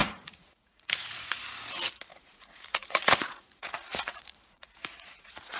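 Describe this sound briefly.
A cardboard parcel being opened by hand.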